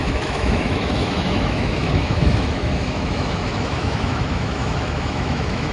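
Wind buffeting the camera microphone outdoors: a steady rushing noise with a fluctuating low rumble and no distinct events.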